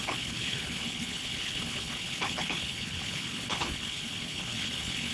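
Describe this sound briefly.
Knife chopping green bell pepper on a cutting board: quick, irregular runs of sharp taps with short pauses between them, over a steady hiss.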